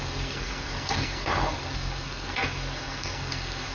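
A fork and a metal spoon clicking against a frying pan as beignet sticks are turned in hot oil: three sharp taps, the first about a second in, then a couple of fainter ticks near the end.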